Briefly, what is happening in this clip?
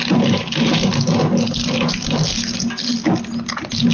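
Twin-shaft shredder's cutters chewing up a pair of binoculars, with continuous, uneven crunching and cracking over the steady hum of the shredder.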